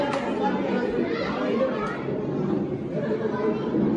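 Indistinct chatter of several people talking at once in a large hall.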